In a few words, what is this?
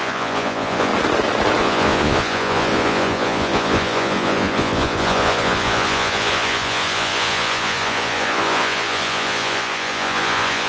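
firecrackers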